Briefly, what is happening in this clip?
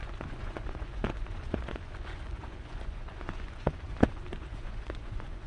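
Light rain falling steadily, with single drops landing close by as scattered sharp ticks.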